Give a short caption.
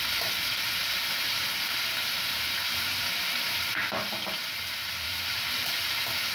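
Pieces of meat frying in a pan on a gas stove, a steady sizzle.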